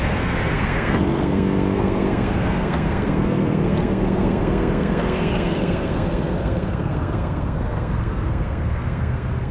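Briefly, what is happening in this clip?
Wind and road noise from riding a Yamaha Grand Filano Hybrid 125 cc scooter through light traffic, with the scooter's engine and passing cars underneath.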